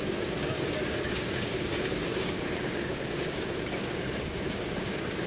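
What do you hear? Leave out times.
Class 08 diesel shunter's English Electric six-cylinder engine running steadily under load as it shunts a dead steam locomotive along the track.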